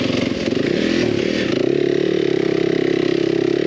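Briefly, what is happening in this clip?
Yamaha four-stroke dirt bike engine running under throttle, heard from on board.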